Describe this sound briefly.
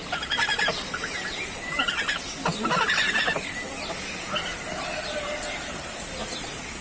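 Domestic geese honking and chickens clucking as they crowd around their feed.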